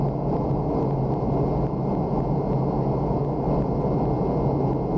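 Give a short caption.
Airliner cabin noise in flight: the steady low rush of the engines and the airflow over the fuselage, with a faint steady high whine above it.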